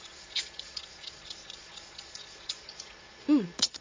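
Fine-mist setting spray pump bottle spritzed onto the face: a few short, soft hisses, the clearest about half a second in.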